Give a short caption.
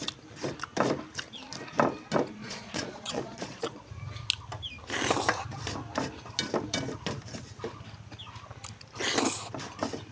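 Close-up eating sounds: chewing, lip smacks and short wet clicks, with fingers mixing and scooping food on a steel plate.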